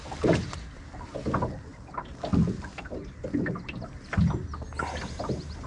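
Small waves slapping against the hull of a drifting fishing boat, a dull knock about once a second.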